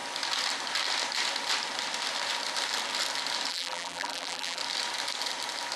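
Plastic vacuum-bag film crinkling and crackling in irregular bursts as hands press it down over a composite mold, over the steady hum of a vacuum pump drawing the bag down.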